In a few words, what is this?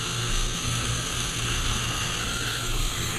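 dental suction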